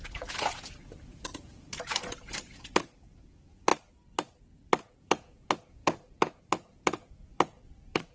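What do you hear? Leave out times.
Water splashing and sloshing as a person moves chest-deep in a river.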